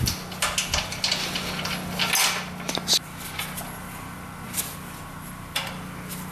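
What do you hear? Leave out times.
Irregular metal clicks and clinks of hand tools working at the spark plug of a 5 hp Briggs & Stratton engine, the plug being taken out for a compression test. A steady low hum sits underneath.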